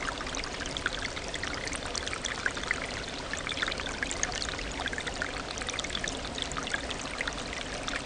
moss garden, Studenice, Slovenija - fluid moss garden, drops
2 August 2015, 20:06